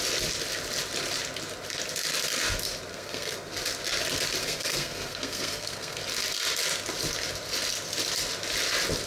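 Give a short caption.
Crinkling and rustling of a plastic bag of onions being handled and cut open with a knife, with a few sharp knocks as onions are set down on a wooden cutting board.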